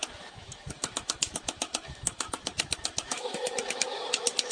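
Metal meat tenderizer pounding slices of raw meat on a wooden chopping block in fast strikes, about five or six a second, which thin out to a few scattered strikes after about three seconds.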